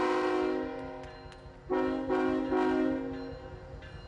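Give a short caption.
CSX diesel freight locomotive's air horn sounding a chord.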